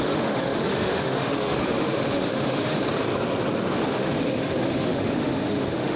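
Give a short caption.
Handheld kitchen blowtorch burning with a steady rushing hiss as its flame sears the skin of mackerel pressed sushi.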